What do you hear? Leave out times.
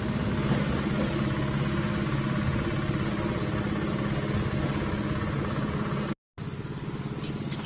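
An engine runs steadily throughout.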